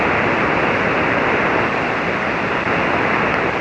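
Steady hiss of static from an HF ham radio receiver on single sideband, cut off above about 3 kHz by the receiver's filter. No voice comes through the noise: the calling station is not being copied.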